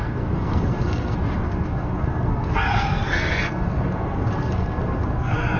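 Steady low rumble of wind on the camera microphone and choppy water lapping against a kayak hull. Two short rasps stand out, about three seconds in and again near the end.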